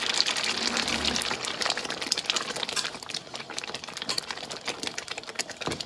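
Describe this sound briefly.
A thick pot of mustard greens bubbling hard and spattering on high heat while a wooden spoon stirs and knocks against the pot. The saag is being boiled down to dry off its water.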